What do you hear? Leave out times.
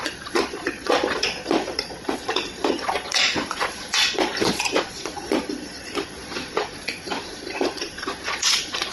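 Close-miked eating sounds.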